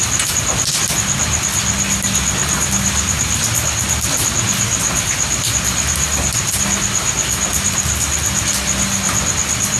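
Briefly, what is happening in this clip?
Crickets chirring steadily on one high tone, with scattered drips and light patter of rain.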